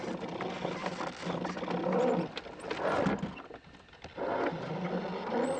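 Electric drivetrain of a scale RC crawler truck (Novak 18.5 brushless motor through an Axial transmission) whining as it crawls over a log, the pitch shifting with throttle. About three seconds in there is a loud scrape and knock of the truck on the wood, then a brief near-stop before the whine picks up again.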